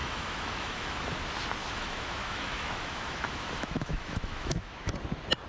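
Steady rushing noise of the Kuang Si waterfall, with a few irregular low thumps and clicks in the last two seconds.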